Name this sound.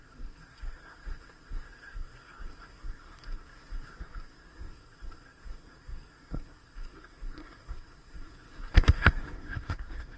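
footsteps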